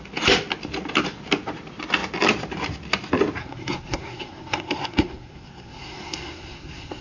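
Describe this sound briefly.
Cardboard box and black plastic hard case being handled: a run of sharp clicks and knocks as the case is worked out of the box.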